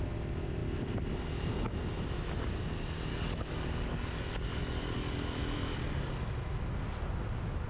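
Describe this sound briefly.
Small motorcycle running at road speed under a rider and passenger, with wind buffeting the microphone.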